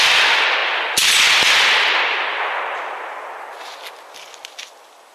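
Two gunshots from hunting guns about a second apart, fired at roe deer during a driven hunt, each echoing and slowly dying away through the forest over a few seconds.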